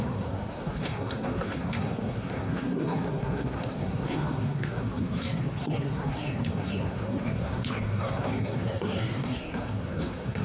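A person eating chicken curry by hand: quiet chewing and mouth smacking with scattered sharp clicks every second or two, the loudest about five and a half seconds in.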